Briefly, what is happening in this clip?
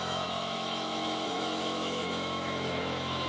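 Echo PB-9010 backpack leaf blower's two-stroke engine running steadily, its air blast sweeping a flagstone patio.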